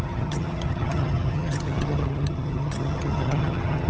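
Car cabin on a rough sandy dirt track: a steady low rumble of engine and tyres, with scattered sharp knocks and rattles as the car jolts over the bumps.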